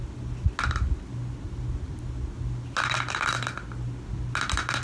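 Handling of a vinyl Funko Pop figure and its packaging: a single click about a second in, then two short bursts of rapid clattering clicks, each lasting about a second.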